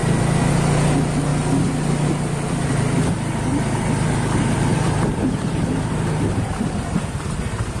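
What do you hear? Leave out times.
Motorcycle engine running steadily while riding.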